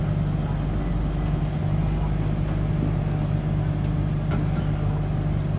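Sunward rotary drilling rig's diesel engine running steadily under load while it hoists the kelly bar. A brief louder burst of sound comes near the end.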